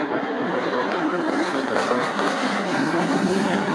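Lockheed Martin F-22 Raptor's twin Pratt & Whitney F119 turbofan jet engines, a loud rumbling roar as the fighter flies past overhead, its pitch sinking slightly as it goes by.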